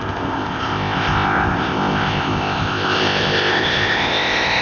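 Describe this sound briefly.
Boeing 787's twin jet engines spooling up into reverse thrust during the landing rollout.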